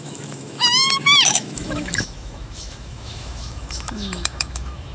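A cat meowing: a few short, high, arching calls about a second in. Later come a few faint clicks of a metal spoon against an oyster shell.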